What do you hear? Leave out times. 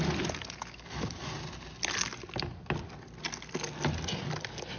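Hands squishing and kneading a large batch of sticky glue-and-borax slime in a plastic tub: irregular wet crackles and small pops as the slime is pulled and pressed.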